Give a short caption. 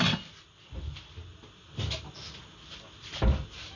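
Saucepan lids being handled and set down on cooking pots: an aluminium lid settling onto an aluminium pot and a glass lid moving. Four short clinks and knocks.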